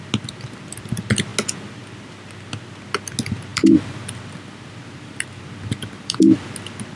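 Computer keyboard keys clicking in irregular bursts as a terminal command is typed. Twice, about three and a half and six seconds in, there is a brief, louder low-pitched blip.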